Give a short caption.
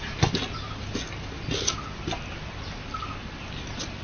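Herbs being picked by hand: irregular small snaps of stems and rustles of leaves, with a few faint short chirps.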